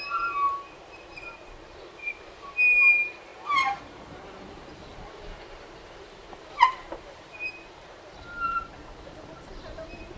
Masts of flags singing iwith a small brise on a hot sunday @ Pavilhão Multi-usos, Oriente, Lisboa. Recorded with a zoom H5 internal mics (XY stereo 90°).
24 May 2020, ~19:00